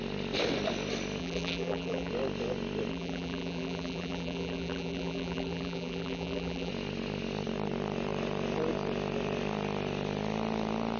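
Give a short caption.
Motorcycle engine running steadily at low revs.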